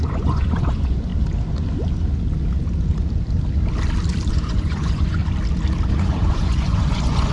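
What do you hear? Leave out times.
Muddy floodwater splashing and pouring down through a metal storm drain grate as a gloved hand sweeps leaves and debris off it, the blockage being cleared.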